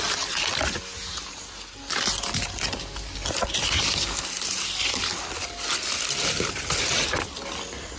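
Guava tree leaves and branches rustling and crackling as guavas are picked by hand, in several bursts with sharp snaps of twigs and stems.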